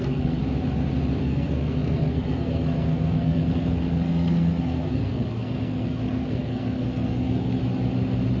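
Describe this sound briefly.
Scania K380 coach's rear-mounted DC12 06 inline-six diesel engine (380 hp) running under way, heard from inside the cabin as a steady drone.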